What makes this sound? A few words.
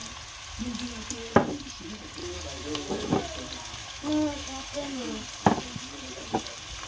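blender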